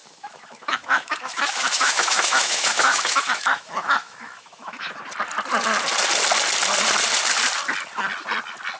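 A white Muscovy duck bathing in a tub of water, splashing hard with its wings and body in two long bouts, the first starting about half a second in and the second a little past the middle, with quieter dips between.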